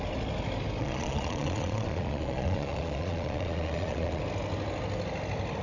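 Sluice gate hoist machinery running with a steady low hum as the gate is opened, over a constant rushing noise.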